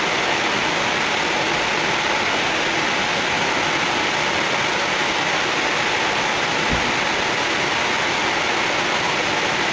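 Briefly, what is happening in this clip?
Vacuum cleaner running with a steady whooshing noise, with a few brief light knocks.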